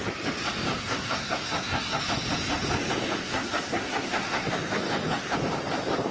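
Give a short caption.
NSW 59 class steam locomotive 5917 working hard up a grade: a steady run of rapid, regular exhaust chuffs with hissing steam.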